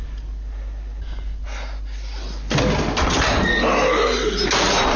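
A low steady hum, then about three seconds in a sudden heavy metal slam as a tank's hatch is thrown open, followed by a steady noisy din.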